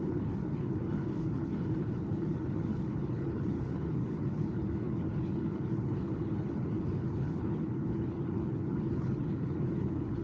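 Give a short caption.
Steady low rumble of cabin noise inside a Boeing 737-8 MAX airliner on approach, from its CFM LEAP-1B engines and the air rushing past the fuselage.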